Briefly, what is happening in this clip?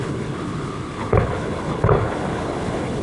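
Aerial fireworks shells bursting with sharp bangs.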